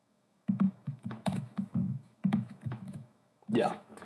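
Typing on a computer keyboard: a quick run of keystrokes starting just under a second in and stopping about a second before the end. A brief voice sound comes near the end.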